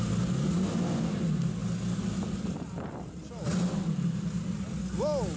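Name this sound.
car engine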